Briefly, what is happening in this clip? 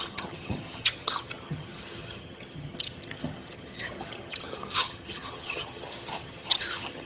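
Ice being bitten and chewed close to the microphone: irregular crunches and sharp cracks, several in quick succession at times.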